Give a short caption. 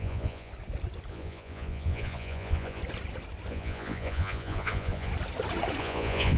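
Small waves lapping and splashing against shoreline rocks.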